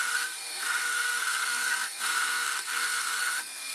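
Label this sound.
drill press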